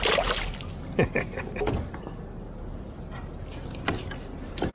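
A released bream splashes back into the water beside a kayak, followed by a few sharp knocks and clatters of gear against the plastic kayak.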